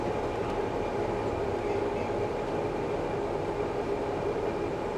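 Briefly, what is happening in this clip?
KiHa 11-100 diesel railcar heard from inside the passenger cabin, running steadily with an even engine and drivetrain hum.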